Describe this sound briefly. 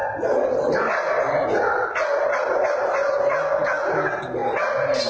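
Shelter dogs in their kennels barking and yipping without a break, several at once, making a steady loud din.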